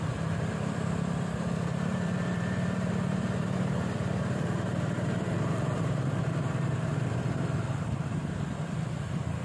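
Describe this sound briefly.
A motor vehicle engine running steadily, a continuous low drone with no let-up.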